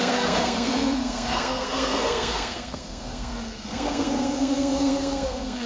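Traxxas Aton quadcopter's propellers and brushless motors whining in flight, the pitch gliding up and down as it manoeuvres. It is loudest just after the start, drops away around three seconds in, then climbs in pitch and grows louder again about a second later.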